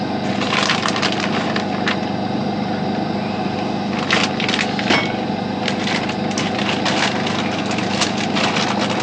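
Irregular crackling and crinkling of food packaging being handled while a layer of cheese goes into a baking pan, over a steady low hum.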